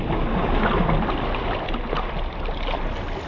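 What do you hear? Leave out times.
Water splashing and lapping around a sea kayak's hull, with wind on the microphone.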